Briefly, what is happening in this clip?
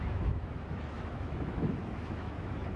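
Low, steady rumble of a seagoing cargo ship's engine as the ship moves slowly past at close range, mixed with wind buffeting the microphone.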